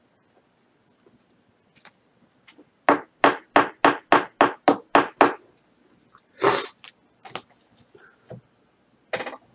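A quick, even run of nine sharp knocks, about four a second, over roughly two and a half seconds. Short noisy bursts follow, about a second later and again near the end.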